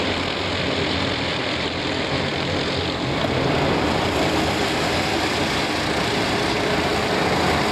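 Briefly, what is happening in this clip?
Several racing kart engines running hard as a pack of karts races around the track, the engine note rising and falling as they pass.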